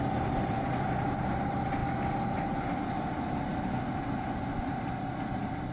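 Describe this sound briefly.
Massey Ferguson 385 tractor engine running steadily under load while driving a tractor-mounted straw chopper through wheat stubble.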